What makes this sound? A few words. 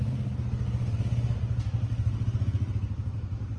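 cat purr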